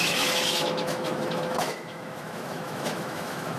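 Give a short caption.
Large circular sawmill blade cutting through a log on the carriage.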